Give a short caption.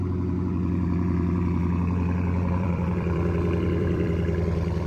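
Muffler-deleted 2022 Dodge Challenger Hellcat's supercharged 6.2-litre Hemi V8 idling steadily and loudly, just after a warm start.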